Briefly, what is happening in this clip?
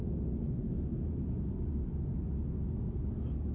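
Steady low roar of an Airbus A330-300 in flight, engine and airflow noise as heard inside the passenger cabin.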